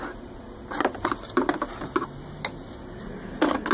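Two flathead screwdrivers clicking and scraping against the hard plastic hose retainer and housing of a Rug Doctor Mighty Pro X3 carpet cleaner as they are worked under the retainer to pry it loose. The clicks are irregular and sharp, with a louder cluster near the end.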